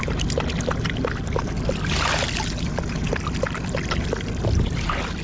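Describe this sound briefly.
A hand scooping and splashing river water over a boat's side, with water pouring and dripping from the cupped hand and a dog lapping from it: many quick wet clicks.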